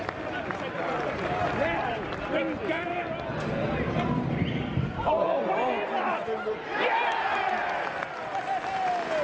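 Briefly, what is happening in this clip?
Football crowd in the stands shouting and calling out during play, many voices overlapping.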